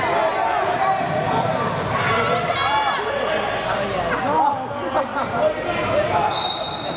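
Basketball dribbled on a hardwood gym floor during a game, under a constant mix of spectators' voices, with a brief high squeak about six and a half seconds in.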